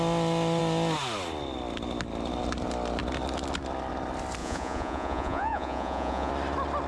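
Cordless electric chainsaw running at full speed with a steady whine, then released and spinning down about a second in. Afterwards come a few short knocks and cracks of wood and a low background hum.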